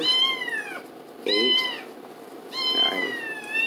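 Domestic cat meowing three times in a row, each meow a long high call that falls slightly in pitch at its end.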